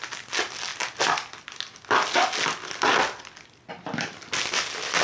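Plastic bubble mailer being ripped open and handled, crinkling and crackling in repeated bursts, loudest about one and a half seconds in and again near the end.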